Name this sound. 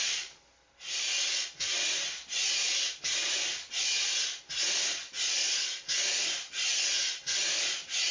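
hand pump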